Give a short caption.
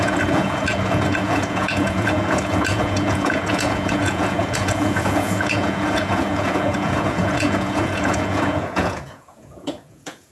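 Grundig front-loading washing machine tumbling its drum during the wash: the motor hums under water sloshing and scattered clicks.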